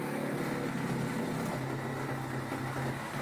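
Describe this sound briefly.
An electric power tool running steadily in long stretches, cutting into the wooden floorboards to open up the floor.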